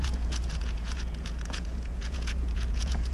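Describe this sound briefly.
Rapid, irregular clicking and clacking of a Moyu Weishi 6x6 speed cube's layers being turned fast during a solve, over a steady low hum.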